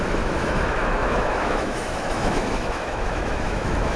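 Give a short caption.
Wind rush on the microphone and tyre and road noise from a Zero SR/F electric motorcycle accelerating at speed.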